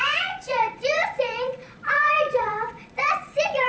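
A young child's high-pitched voice in a run of short, wordless sung phrases that glide up and down in pitch, ending with a long falling glide.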